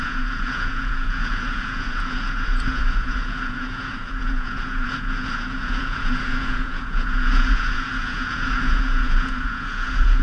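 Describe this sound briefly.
Steady rush of wind buffeting the camera's microphone, with a low rumble that rises and falls, together with skis sliding over packed snow during a continuous downhill run.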